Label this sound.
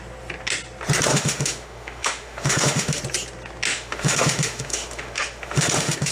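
kick starter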